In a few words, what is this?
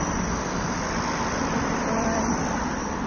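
traffic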